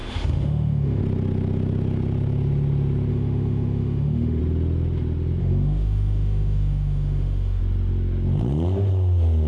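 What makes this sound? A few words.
car exhaust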